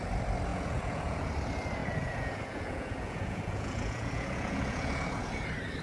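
Double-decker bus driving past and pulling away, its engine running as a steady low rumble with a faint whine that rises and falls in pitch.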